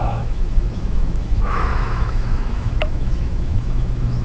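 Brief soft splash of lake water about two seconds in as a fish is let go from the hands back into the water, over a steady low rumble, with one click about three seconds in and a few faint bird chirps.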